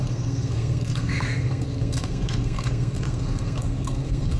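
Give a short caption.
Puppies chewing crab pieces: scattered small crunches and clicks over a steady low hum.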